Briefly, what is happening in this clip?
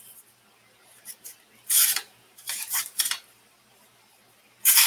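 Small folding pocketknife blade slicing through paper.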